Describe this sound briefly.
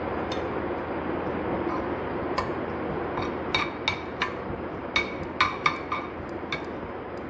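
Curry leaves sizzling steadily in hot ghee in a pan.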